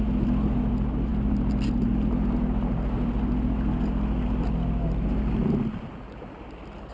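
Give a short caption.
Jet ski engine running steadily.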